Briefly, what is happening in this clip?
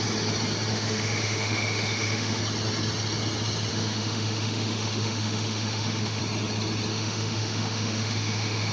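Laverda 3790 combine harvester running at working speed while cutting and threshing wheat: a steady low engine drone under the hum of the threshing machinery.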